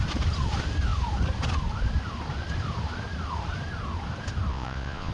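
An emergency vehicle siren wailing up and down, about two cycles a second, over low wind rumble on the microphone.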